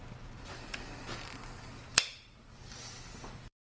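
Wire cutters snipping through the LED lamp's pigtail wire: one sharp click about two seconds in, the loudest sound, among faint handling clicks over a steady low hum. The sound cuts off suddenly near the end.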